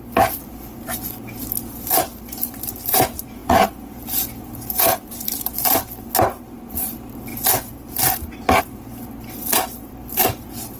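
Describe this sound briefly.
Kitchen knife chopping fresh herbs on a wooden cutting board.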